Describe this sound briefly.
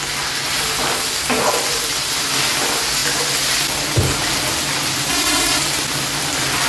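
Chopped garlic and oyster sauce sizzling in hot oil in a nonstick frying pan while being stirred with a wooden spatula.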